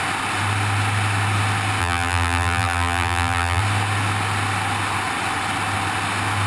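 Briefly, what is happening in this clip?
Light aircraft in flight, heard from a camera on the wing: a steady low drone of the engine and propeller under a constant rush of wind noise.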